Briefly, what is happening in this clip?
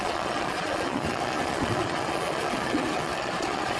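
Water splashing and sloshing as a polar bear moves through its pool with a floating buoy.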